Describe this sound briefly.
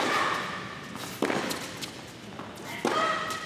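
Tennis rally.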